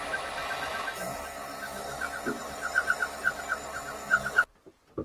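Tysew bell-knife leather skiving machine running as a piece of waxy oak-bark leather is fed through. From about two seconds in, a run of short chirping squeals rides on the motor sound: wax on the drive (feed) wheel is making it slip. The machine cuts off near the end.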